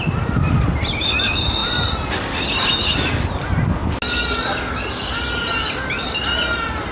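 A juvenile black sparrowhawk calling over and over, begging for food. Each call bends slightly downward, and they come about two a second, starting about half a second in. There are a few low thuds near the start.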